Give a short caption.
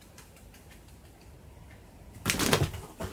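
A cat leaping at a wand toy against a sliding paper door.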